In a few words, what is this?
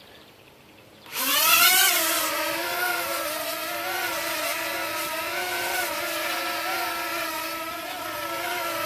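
drone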